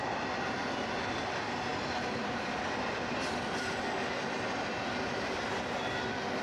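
Union Pacific freight train rolling steadily past, its cars' wheels running on the rails.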